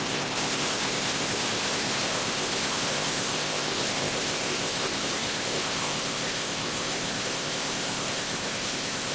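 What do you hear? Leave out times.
75-tonne-thrust kerosene/liquid-oxygen rocket engine firing at full thrust on a test stand: a steady, dense hiss-like roar that holds the same level throughout, with no breaks or changes in pitch.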